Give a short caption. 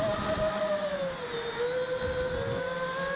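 Brushless motors and propellers of a small ZMR hexacopter whining in flight, heard from on board.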